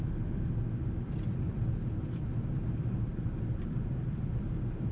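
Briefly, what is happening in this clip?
Steady low rumble of airflow and engines heard inside the cabin of an Airbus A380 in flight.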